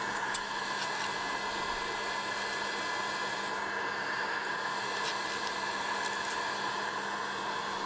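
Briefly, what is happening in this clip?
An electric tool runs with a steady whir and a constant hum.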